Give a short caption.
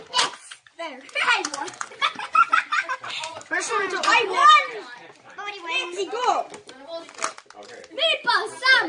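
Children chattering and exclaiming in high voices, with short crinkles and clicks from Kinder Joy egg wrappers and plastic capsules being opened.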